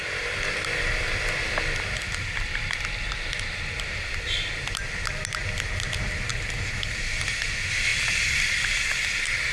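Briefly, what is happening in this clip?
Kymco Like 125 scooter riding in the rain: its single-cylinder four-stroke engine running, with tyres hissing on the wet road and wind on the microphone. Scattered sharp ticks sound throughout.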